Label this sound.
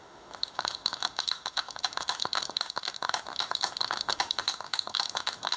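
seed rattle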